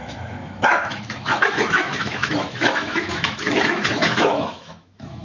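Two corgis squabbling, barking and snarling at each other in rapid, overlapping bursts that start about half a second in and die down near the end.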